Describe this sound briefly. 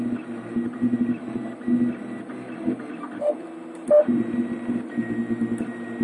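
Prusa 3D printer's stepper motors whining in shifting tones as the print head moves back and forth laying down infill.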